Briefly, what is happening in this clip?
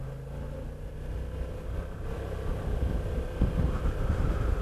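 Kymco AK550 maxi-scooter's parallel-twin engine pulling away from a stop and running up to road speed.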